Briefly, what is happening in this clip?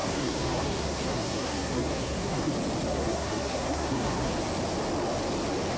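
Centrifugal paunch (tripe) washing machine and its lift running with a loud, steady industrial machinery din.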